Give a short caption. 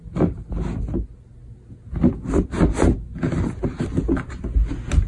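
Welsh corgi scratching and digging at a terry-cloth towel on a rug with its paws, a series of quick scraping strokes: nesting behaviour, working its bed into shape before lying down.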